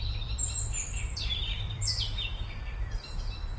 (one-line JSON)
{"title": "aleja Spacerowa, Siemianowice Śląskie - birds, kids, shots", "date": "2019-05-21 11:35:00", "description": "aleja Spacerowa, Siemianowice, playground at the leisure and nature park, kids playing, birds (robin, great read warbler) singing, heavy shooting from the nearby range.\n(Sony PCM D50, DPA4060)", "latitude": "50.32", "longitude": "19.03", "altitude": "276", "timezone": "GMT+1"}